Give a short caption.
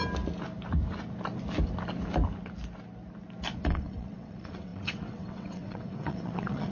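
Close-miked eating of a green salad: crisp lettuce crunched and chewed, with frequent small clicks and scrapes of a fork against a glass bowl, over a steady low hum.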